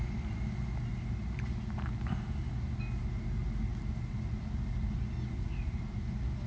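Steady low rumble of outdoor background noise, with a few faint clicks about one and a half seconds in.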